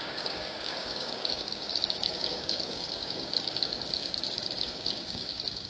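Sabermach Dark Storm lightsaber's sound board playing its blade hum: a steady high hiss with a fast crackling flutter. It fades out near the end as the blade is switched off.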